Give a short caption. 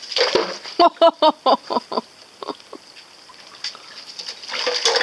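Water splashing as a small model foil kayak is towed quickly on a string across the surface, in two spells.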